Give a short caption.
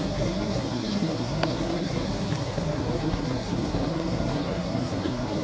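A steady rushing noise with a constant mid-pitched hum, and a few faint ticks.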